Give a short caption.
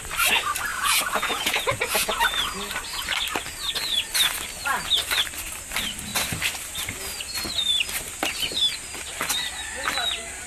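Chickens clucking, with many short, high peeps falling in pitch repeating throughout, over scattered footsteps and rustling.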